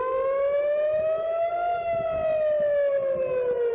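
Civil-defence air-raid siren wailing loudly, its pitch rising for about two seconds and then falling, as a rocket-attack alert sounds.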